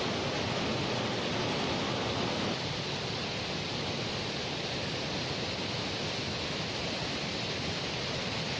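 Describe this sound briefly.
Rushing white water of a waterfall cascading over rock slabs.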